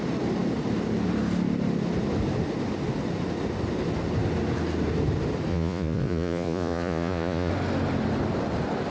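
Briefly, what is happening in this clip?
Fast river water rushing and churning in white water over and around a stone weir: a steady, loud, even rush.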